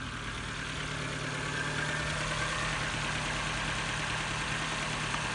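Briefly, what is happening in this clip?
Ford Focus 2 1.6-litre four-cylinder petrol engine (HWDA) idling steadily.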